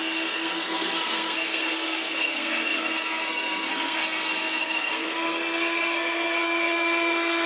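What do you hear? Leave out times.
Handheld concrete floor grinder and shop vac switched on together, the grinder's motor whining up to speed.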